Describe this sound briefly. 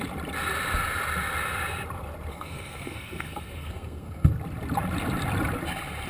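Underwater breathing through a scuba regulator.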